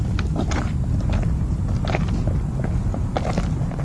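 Footsteps crunching on the gravel ballast of a railway track, irregular steps about every half second, over a steady low rumble.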